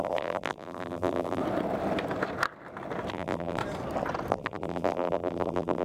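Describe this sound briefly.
Skateboard wheels rolling steadily over asphalt, with occasional sharp clicks.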